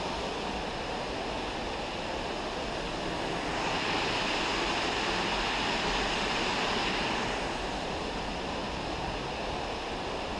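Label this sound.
waterfall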